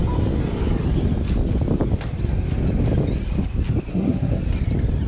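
Radio-controlled racing trucks running on a dirt oval, with a faint high motor whine that rises and falls about three and a half seconds in, over a steady low rumble.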